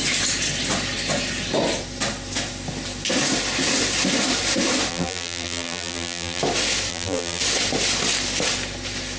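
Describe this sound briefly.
A tap running into a sink while hands are washed, a steady splashing hiss.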